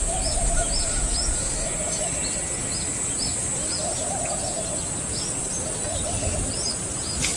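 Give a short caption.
Dusk wildlife ambience.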